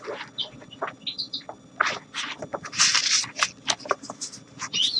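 Pages of a paperback book being turned and handled, with a rustle about two and a half seconds in. Short high chirps of small cage birds sound now and then.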